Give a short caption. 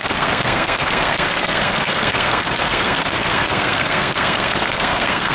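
Steady rain falling: an even hiss with many individual drops ticking through it.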